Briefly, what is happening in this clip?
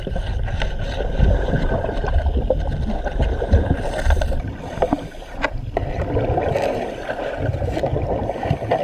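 Muffled underwater sound from scuba divers.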